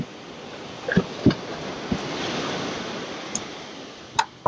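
Ocean water washing, with a steady rush that swells a little in the middle. About seven short, sharp knocks and thumps are scattered through it and stand out as the loudest sounds.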